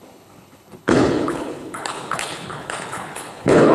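Table tennis rally: the celluloid ball clicking sharply off bats and table in quick succession, after about a second of dead silence. Loud voices cut in near the end.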